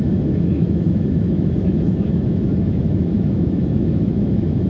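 Boeing 737's jet engines running, a steady loud low rumble.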